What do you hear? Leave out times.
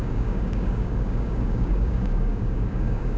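Steady low rumble of a vehicle driving along a road: engine and tyre noise, even throughout.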